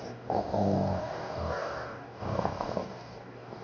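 A boy snoring: a long snore starting about half a second in, then a shorter one a little after two seconds.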